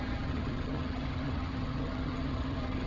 Old bus terminal, traffic sound
Binaural recordings, Sony PCM D100+ Soundman OKM II
Yunlin County, Taiwan, February 2018